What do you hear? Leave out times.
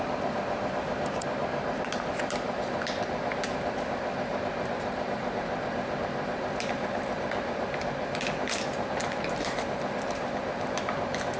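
Steady machine hum with several even tones, dotted with scattered light clicks and taps.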